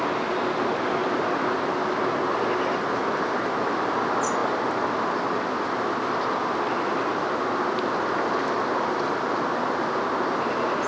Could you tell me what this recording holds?
Soundscapes > Nature
Autumn field recording in a location where two different cultures merge. The sounds of resident birdsong, the sound of falling leaves, the occasional dog barking, and the occasional car passing by. Tascam DR05